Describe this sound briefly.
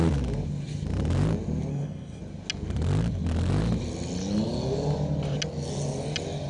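Demolition-derby car's engine revving up and falling back again and again, heard from inside the cabin.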